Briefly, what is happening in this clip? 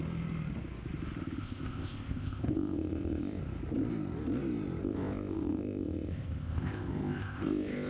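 Dirt bike engine revving hard and continuously, its pitch rising and falling over and over as the throttle is opened and closed.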